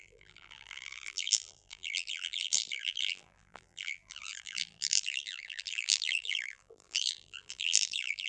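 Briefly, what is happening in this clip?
A flock of budgerigars chirping and singing all at once.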